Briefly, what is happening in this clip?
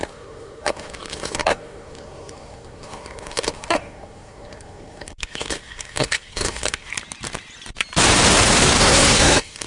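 Scattered clicks and knocks.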